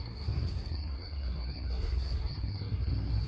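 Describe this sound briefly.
Insects keep up a steady, evenly pulsing high-pitched trill, over a low rumble.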